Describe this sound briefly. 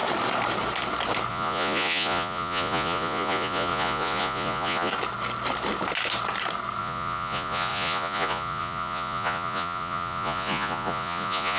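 Paper microwave-popcorn bag crinkling as popped popcorn is shaken out of it and tumbles into a plastic bowl.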